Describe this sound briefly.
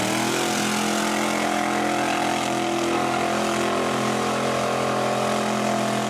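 Chevy mud truck on tractor tires under full throttle.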